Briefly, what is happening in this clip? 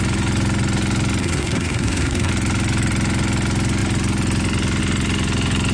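A steady, loud machine-like hum with hiss, like a running motor.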